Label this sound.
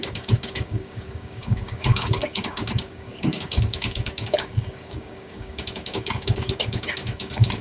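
clicking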